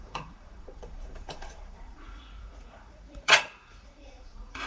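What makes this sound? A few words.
screwdriver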